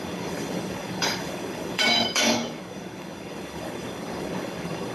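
A spatula clinks twice against a steel kadhai while stirring a thick broken-wheat and jaggery mixture, two sharp ringing metal knocks about two seconds in, after a lighter tap. A steady low hiss runs underneath.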